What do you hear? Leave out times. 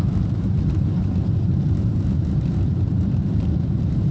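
Cabin noise inside a Boeing 747-400 heard from a seat over the wing: a steady low rumble of its jet engines and rolling wheels as it rolls out and accelerates for takeoff.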